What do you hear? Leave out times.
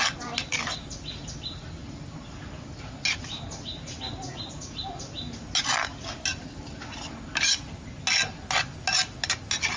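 Metal kitchenware clinking and knocking.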